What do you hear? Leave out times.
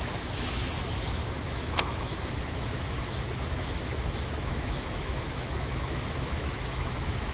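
Steady creekside ambience: a constant high insect drone over a low rumble.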